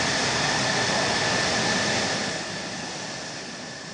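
F-16 fighter jet's turbofan engine running at ground idle: a steady rushing roar with a high whine, fading out over the last two seconds.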